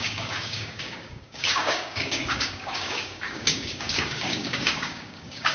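Water splashing and sloshing in irregular bursts as someone wades on foot through shallow water in a mine tunnel, louder from a little past one and a half seconds in.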